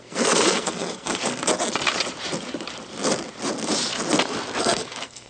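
Irregular rustling and crinkling handling noise in uneven bursts, dying away about five seconds in.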